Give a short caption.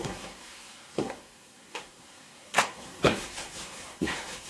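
Wooden rolling pin rolling out samosa pastry on a wooden board.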